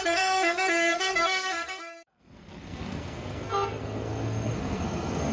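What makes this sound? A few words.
bus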